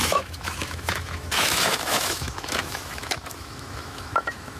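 Crinkly rustling of a plastic sack being handled and pulled open, loudest about a second in and again near the end, with a few light knocks as items are set down. A steady low hum runs underneath.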